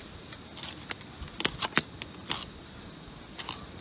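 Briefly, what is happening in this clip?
A not-very-sharp knife filleting a small channel catfish on a plastic cooler lid: scattered soft crunches and clicks as the blade works through the fish.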